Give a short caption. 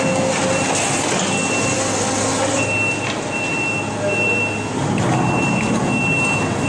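Brokk 180 demolition robot's hydraulics running with a steady hum while its grapple grabs broken concrete, the chunks knocking and clattering against each other and into a steel trash bin.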